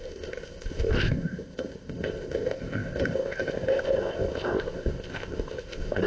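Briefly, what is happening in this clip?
Water gurgling and sloshing against the camera, a dense, muffled churn.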